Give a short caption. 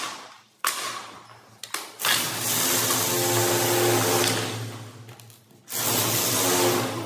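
Loose plywood strips clacking and knocking as they are picked up and laid down on a plywood sheet.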